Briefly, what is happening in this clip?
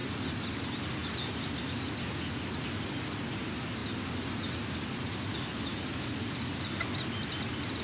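A steady rushing hiss of outdoor noise, with faint, short high-pitched bird calls now and then over it.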